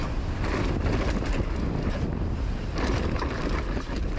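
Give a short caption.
Mountain bike riding down a dirt trail: heavy wind rumble on the helmet-camera microphone over the tyres rolling on dirt, with frequent rattles and knocks as the bike goes over roots and bumps.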